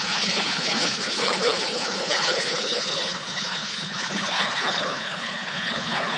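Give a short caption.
McDonnell Douglas MD-11F trijet freighter's three turbofan engines at takeoff power during its takeoff roll.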